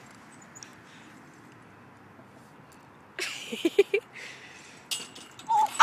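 Low steady outdoor background noise for about three seconds, then short bursts of a girl's laughter around a spoken word, with louder laughter starting right at the end.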